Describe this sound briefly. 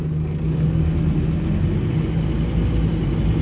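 Scania OmniCity bus engine idling steadily, heard from inside the bus.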